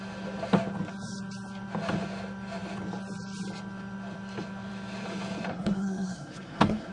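Steady mechanical hum of a sewer inspection camera rig as the push cable feeds the camera down the pipe, with a few faint clicks and a sharper click near the end.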